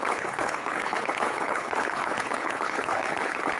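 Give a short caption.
Audience applauding: dense, steady clapping that keeps up without a break.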